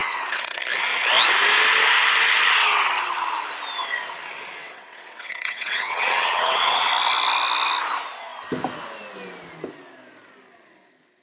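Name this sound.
electric drill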